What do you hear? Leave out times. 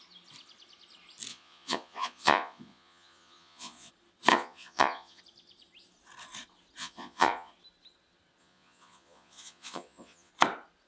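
Kitchen knives cutting red onion and carrot on wooden cutting boards.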